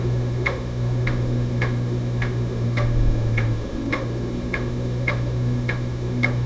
front room ambience ... recorded with olympus ls 14 integral mics ... ticking of a wall mounted pendulum clock ... my last visit to what was our family home ... my brother and myself had spent sometime together clearing the remnants ... here's to jack and babs ... no sadness in our memories of you ... bless you folks ...